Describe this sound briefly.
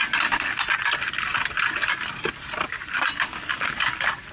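Dogs eating dry kibble from metal bowls: irregular crunching and chewing as the pellets are bitten.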